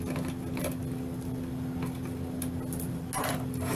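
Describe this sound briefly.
Small scattered clicks and ticks of a screwdriver backing small screws out of a multimeter's circuit board and of hands handling the plastic case.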